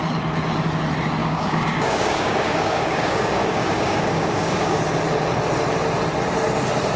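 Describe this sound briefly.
Caterpillar D8K crawler tractor's diesel engine running steadily as it tows a 463G hydraulic scraper stripping topsoil.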